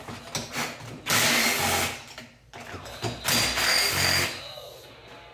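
Cordless power driver running in two short bursts of about a second each, backing fasteners out of a Stihl 500i chainsaw's powerhead. Light clicks of handling come in between.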